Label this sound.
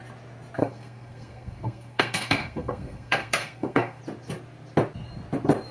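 knocks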